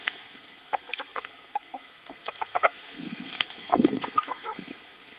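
Silver Sebright bantam roosters giving short, high-pitched calls in scattered bursts, their alarmed 'afraid' sound. A few soft low thumps come in the loudest stretch, a little past the middle.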